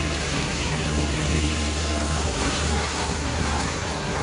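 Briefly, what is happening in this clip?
Motorboat engine running at a steady cruising speed, a low even hum under the rush of water and wind past the hull.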